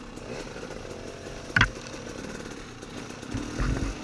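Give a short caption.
Off-road dirt bike engine running under changing throttle, its pitch rising and falling, with sharp knocks, thumps and clatter from riding over rough ground.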